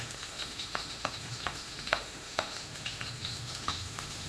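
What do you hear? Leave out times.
Sliced shallots and garlic sautéing in hot oil in a wok, stirred with a wooden spatula.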